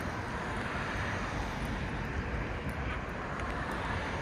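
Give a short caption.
City street ambience: a steady hum of traffic.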